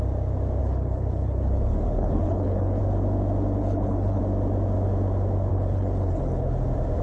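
Single-engine light aircraft's piston engine and propeller running, heard inside the cockpit. The engine note steps up about one and a half seconds in and shifts again later as the power changes during taxi.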